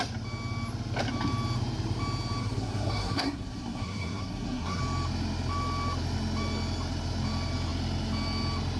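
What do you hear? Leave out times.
Case backhoe loader's diesel engine running, its note shifting up and down as the machine works, with its backup alarm beeping in steady, evenly spaced pulses.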